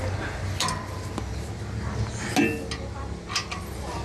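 Metal hand tools clinking against the engine's pulleys and bolts while the timing gear is being turned: several sharp clinks, a few ringing briefly, over a low steady hum.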